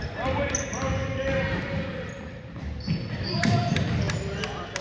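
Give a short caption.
Basketball game in a gym: the ball bouncing on the hardwood court, sneakers squeaking in short high chirps, and voices of players and spectators echoing through the hall.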